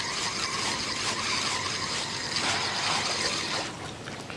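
Spinning reel on a feeder rod being cranked steadily, winding in a small silver bream on the line; the winding stops abruptly about four seconds in.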